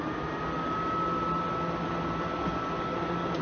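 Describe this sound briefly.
Twin electric radiator cooling fans wired in series for low speed, running at half power.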